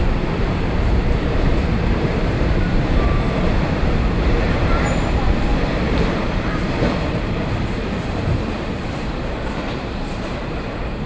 Zhubei Station, Taiwan - Station hall
The new station hall, Zoom H4n+ Soundman OKM II